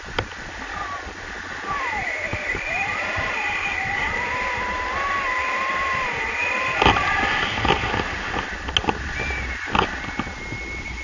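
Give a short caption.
Wind rushing over the camera in flight under a paraglider, with a wavering whistle and a few sharp clicks.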